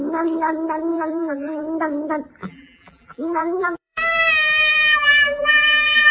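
Cats vocalizing while eating. First comes a wavering, mumbling meow with small clicks over it. After a short pause there is a brief call, then a long, steady, high-pitched meow, and another call begins near the end.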